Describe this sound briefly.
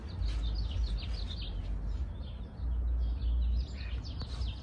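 Small birds chirping and calling off and on over a low steady rumble.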